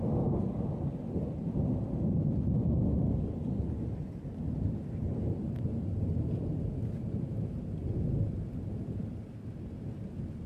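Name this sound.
thunder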